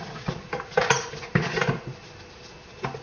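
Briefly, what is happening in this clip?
Scattered small clicks, taps and scrapes of metal telephone parts and a screwdriver being handled while a vintage crank telephone is dismantled.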